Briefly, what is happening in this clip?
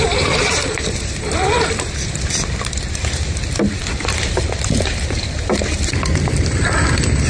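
Electric motor and gear drivetrain of a scale RC rock crawler whining, rising and falling in pitch with the throttle as it crawls over rock, with scattered sharp clicks and knocks of tyres and chassis on the wet rocks.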